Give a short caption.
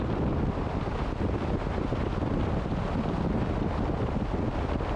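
Wind buffeting the microphone on a boat at sea: a steady, heavy low rumble, with the wash of the sea beneath it.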